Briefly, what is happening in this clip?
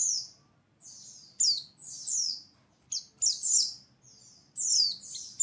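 White-eye (pleci) twittering in quick runs of short, high, downward-slurred chirps with brief pauses between runs. This is the call of a female in breeding condition calling to a male.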